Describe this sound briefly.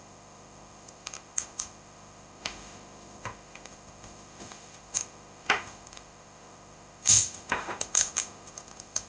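K'nex plastic pieces clicking and snapping as white connectors are pushed onto and slid along grey rods by hand: scattered light clicks, with three louder snaps.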